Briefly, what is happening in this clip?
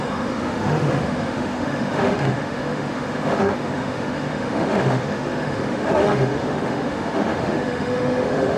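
Police car siren heard muffled inside a car cabin.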